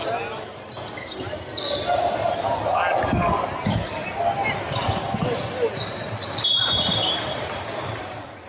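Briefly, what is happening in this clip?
Basketball game sounds on a hardwood gym court: the ball bouncing.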